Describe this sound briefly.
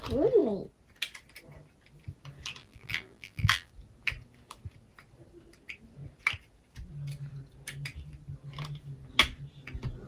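Large plastic building blocks clicking and knocking as they are snapped together and handled, in an irregular scatter of sharp clicks.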